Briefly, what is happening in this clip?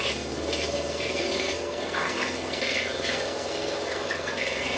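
A SHURFLO Revolution 12-volt diaphragm water pump running with a steady hum while water gushes from a PEX line into a plastic bucket.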